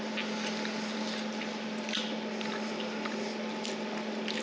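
Chewing and wet mouth sounds of someone eating soft roast chicken skin: small scattered clicks, one sharper click about two seconds in, over a steady low hum.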